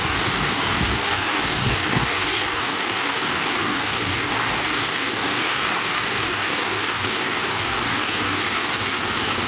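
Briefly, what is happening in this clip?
Muddy water rushing steadily through a concrete culvert and splashing over its edges.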